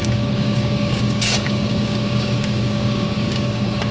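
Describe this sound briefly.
Steady cabin hum of an airliner taxiing after landing: the engines running at low taxi power.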